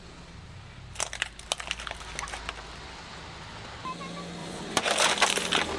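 Plastic toy car body cracking and snapping as a car tyre rolls over and crushes it, over the low hum of the car's engine. There are a few sharp cracks about a second in and a dense run of crackling about four and a half seconds in. The sound cuts off suddenly near the end.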